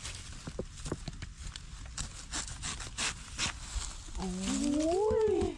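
Dry bamboo leaf litter and a freshly cut bamboo shoot being handled, giving scattered crackles and clicks. Near the end, a person gives one drawn-out vocal exclamation that rises and then falls in pitch; it is the loudest sound.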